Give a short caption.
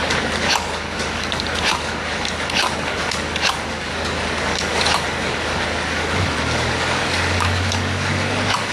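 Throttle mechanism of a Toyota 1UZ-FE VVTi drive-by-wire throttle body, fitted with a manual throttle lock, worked by hand: a series of sharp, irregular clicks from the linkage and butterfly, over a steady low hum.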